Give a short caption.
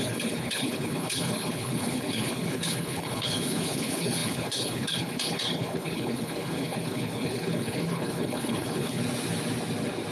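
Metal spatula clinking and scraping against a steel wok during stir-frying, sharp irregular clinks scattered over a steady low rumble.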